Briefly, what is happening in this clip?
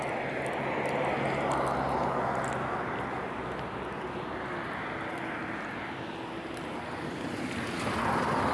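Steady engine hum and tyre and road noise from a vehicle moving along an asphalt road.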